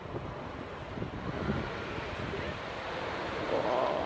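Wings of a large murmuration of common starlings making a rushing, surf-like whoosh that swells near the end as the flock swoops low overhead.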